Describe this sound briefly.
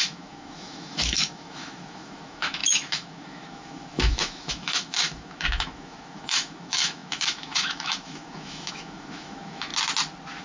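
Small plastic LEGO pieces clicking and tapping as they are picked up, set down on the table and pressed together.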